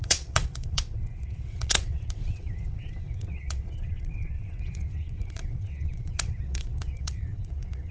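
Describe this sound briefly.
Irregular sharp clicks and crackles over a steady low rumble, from gloved hands handling and pressing raw chicken pieces into breadcrumbs on a plate.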